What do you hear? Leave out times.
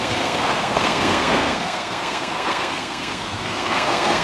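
Molten lava spattering and churning in Kilauea's Pu'u O'o vent.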